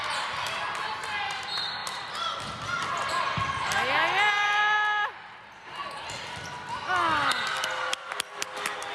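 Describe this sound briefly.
Indoor volleyball rally in a large hall: the ball being struck in sharp smacks, sneakers squeaking on the court in quick rising squeals, and players and spectators calling out throughout.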